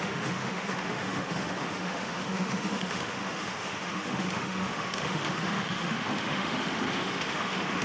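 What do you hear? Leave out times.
OO gauge model Royal Scot locomotives hauling their trains along the layout track.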